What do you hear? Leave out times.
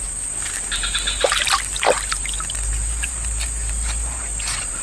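Steady high-pitched insect drone, with faint clicks and rustles of a fishing net being handled as a fish is worked free.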